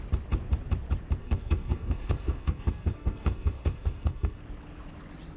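Fishing reel paying out line as the jig sinks toward the bottom: rapid, even ticking at about six a second that stops shortly before 4.5 s in, when the jig settles. A low steady hum is left after the ticking stops.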